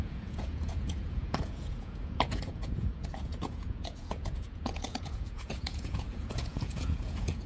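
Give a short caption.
Wind buffeting the microphone in a low, steady rumble, with irregular sharp clicks and knocks of a Friesian horse's hooves on a concrete yard.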